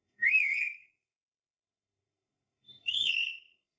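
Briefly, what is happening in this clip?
Black-capped lory (Lorius lory) calling.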